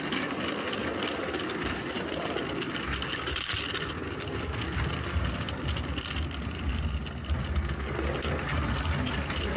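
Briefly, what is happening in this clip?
Roundhouse 0-6-0 electric 16 mm scale locomotive running with its train of tipper wagons, heard from a wagon on the train.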